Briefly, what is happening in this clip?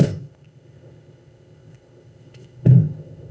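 Wide utility-knife blade cutting slices off a bar of clear soap.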